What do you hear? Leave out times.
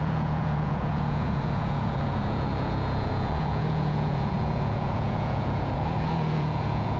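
Royal Enfield Himalayan's 411 cc single-cylinder engine running at a slow cruise, heard from the riding motorcycle over steady wind and road noise.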